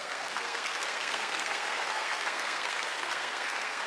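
Audience applauding steadily after a punchline, with a couple of short calls from the crowd.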